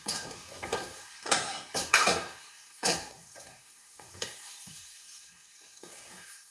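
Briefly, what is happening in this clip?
Wooden spatula stirring and scraping thick rava upma in a non-stick pan, with some sizzling from the hot pan.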